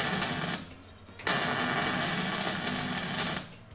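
Electric arc welder crackling in two bursts, one of under a second and one of about two seconds, as weld is built up on a seized steel stud broken off in an aluminium cylinder head, to weld on a nut and pull the stud out.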